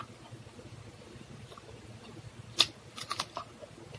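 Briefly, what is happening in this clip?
Close-miked eating by hand: scattered sharp mouth clicks and smacks while chewing, in small clusters.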